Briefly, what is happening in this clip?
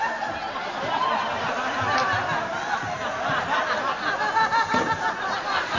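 Audience laughing, many people chuckling and snickering at once.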